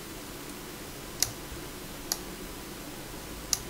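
Three faint computer mouse clicks, spread over a few seconds with the last near the end, over near-silent room tone.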